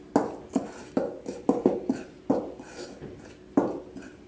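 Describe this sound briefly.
Metal spoon tapping and scraping against a stainless steel mixing bowl as dry flour and salt are stirred together for dough. The strokes come irregularly, in quick runs with pauses, and the bowl rings faintly after some of them.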